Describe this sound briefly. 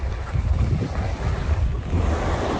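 Skiing downhill.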